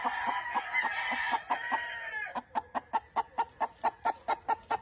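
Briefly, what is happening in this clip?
Gamefowl roosters crowing again and again, the calls overlapping, with clucking among them.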